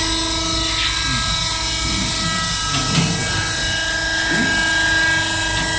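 Sawdust pallet-block hot press production line running: a steady machine hum and whine of many constant tones, with a short knock about two and a half seconds in. Faint voices underneath.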